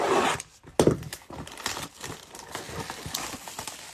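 Plastic shrink-wrap being torn and crinkled off a Chronicles Draft Picks football hobby box, then the cardboard box handled and opened, with scraping and light taps.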